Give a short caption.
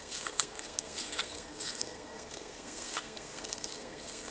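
Damp floral foam coated in paint being squeezed and crumbled by hand: faint, irregular crunching and crackling with soft squishes, in clusters with short lulls.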